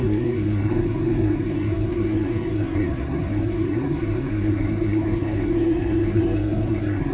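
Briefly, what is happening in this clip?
Tractor running steadily under load, heard from inside the cab: an even drone with a strong steady hum over a low rumble, unchanging throughout.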